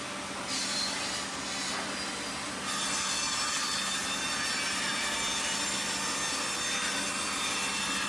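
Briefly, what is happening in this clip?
CNC jigsaw's reciprocating blade sawing through a clamped stack of wooden chair blanks, a dense rasping cut over the machine's steady hum.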